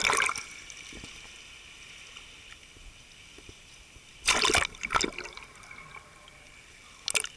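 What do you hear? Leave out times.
Sea water sloshing and gurgling around a camera held at the waterline in waves, muffled while it is under the surface. Sudden splashes break through several times.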